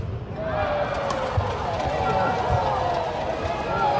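Arena crowd voices swelling about half a second in and carrying on through a badminton rally, with sharp cracks of racket strikes on the shuttlecock over them.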